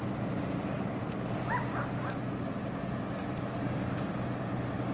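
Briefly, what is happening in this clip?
A large engine running steadily with a constant low hum.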